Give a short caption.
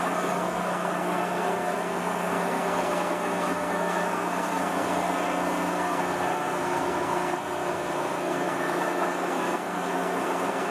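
Elliot Concord 450 engine lathe running with its spindle and chuck turning and no cut being made: a steady hum from the headstock drive, made of several fixed tones at an even level.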